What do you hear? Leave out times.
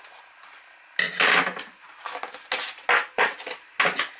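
Scissors snipping the corners off cardstock pieces (mitring the corners), a string of sharp, crisp snips with the card being handled and shuffled between cuts.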